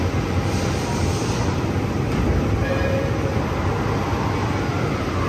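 Steady machine-shop noise from running machinery as an industrial robot arm tends a CNC lathe: a continuous rumble and hiss, with a couple of brief faint tones.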